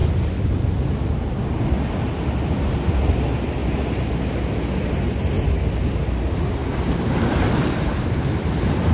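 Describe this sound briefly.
Rough sea surf breaking on a rocky shore.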